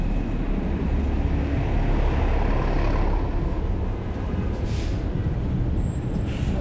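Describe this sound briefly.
Heavy city traffic heard from a bicycle riding among it on wet streets: a steady low rumble of engines and tyres.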